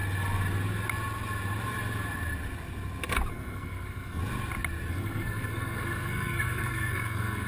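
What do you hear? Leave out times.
ATV engines running at low revs.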